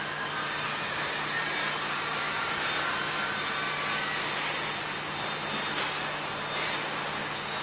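Steady whirring and hiss of industrial welding robots on a car body-shell production line, over a constant low hum.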